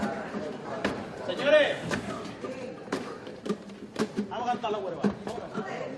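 Voices in a large hall with sharp wooden knocks about once a second, wooden staffs struck on a theatre stage floor.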